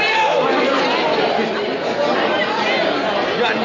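Crowd of onlookers talking and shouting over one another, a dense mix of voices with no single clear speaker.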